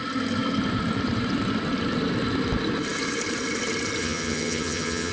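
Toilet tank refilling through its fill valve: a steady rush of water pouring into the tank.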